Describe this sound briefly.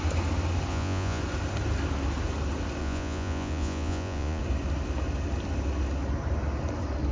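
A Jeep running at low speed on an off-road trail.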